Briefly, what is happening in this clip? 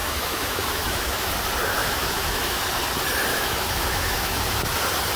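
Steady rushing of a small rocky mountain stream cascading over boulders, with a low wind rumble on the microphone and a few footsteps on loose stone.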